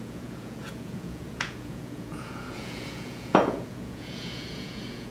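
Glassware knocks as a brown glass beer bottle and a pint glass are handled after a pour: a light clink about one and a half seconds in, then a louder glassy clunk with a short ring a couple of seconds later.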